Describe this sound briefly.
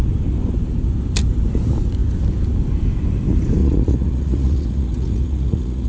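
Wind buffeting the microphone, a steady low rumble.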